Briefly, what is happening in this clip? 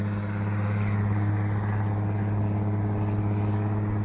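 Heavy truck's diesel engine pulling hard up a hill under a full load of concrete blocks, a steady low drone.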